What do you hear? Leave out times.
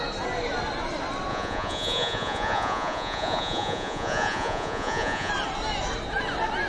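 Crowd chatter and shouts filling a large gym during wrestling.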